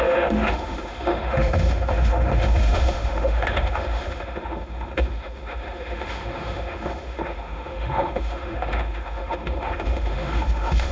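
Nacra F18 catamaran sailing: water rushing along the hulls with spray and slaps against them, over wind rumbling on the microphone. It is loudest about one to three seconds in.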